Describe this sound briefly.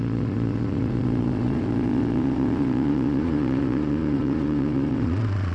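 Yamaha XTZ 750 Super Ténéré's parallel-twin engine running under way on a trail.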